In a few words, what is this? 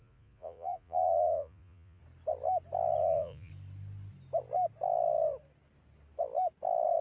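dove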